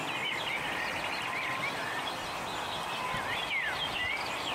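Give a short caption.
A chorus of several songbirds singing at once, a busy mix of short chirps and warbles over a steady outdoor hiss.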